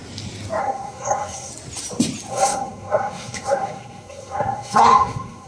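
An Australian Shepherd barking in a run of short, high-pitched barks, about two a second, the loudest about four and a half seconds in.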